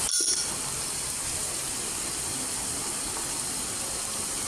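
Minced meat and onion simmering in added water in a frying pan, a steady bubbling hiss as the meat cooks through. One sharp metallic clink comes a moment in.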